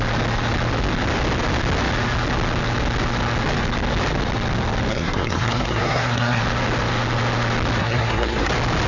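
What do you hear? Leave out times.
BMW K1200R Sport's inline-four engine pulling at a steady mid-range cruise, heard from on the bike with heavy wind rush over the microphone.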